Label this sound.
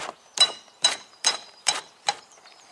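ratchet wrench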